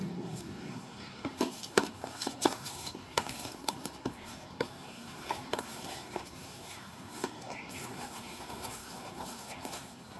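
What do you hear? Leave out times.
Homemade flour-and-salt clay dough being kneaded by hand in a stainless steel bowl: irregular clicks and knocks of hands and dough against the metal bowl.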